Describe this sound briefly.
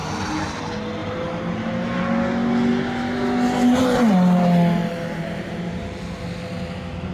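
Several car engines lapping a wet track, revving up through the gears and dropping in pitch when the drivers lift or brake, often more than one engine at once.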